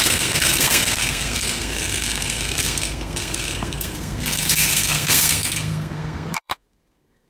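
Metal shopping trolley rattling as it is pushed along, its wire basket and wheels clattering, with a few louder clanks near the end. It cuts off suddenly.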